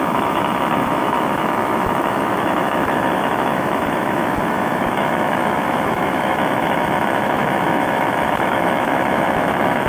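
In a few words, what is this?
paramotor engine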